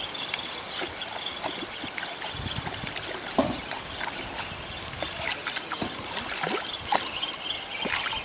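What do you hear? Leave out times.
Shimano Aspire 4000 spinning reel being cranked steadily, winding the braided line and 40 g feeder weight back in after a long test cast.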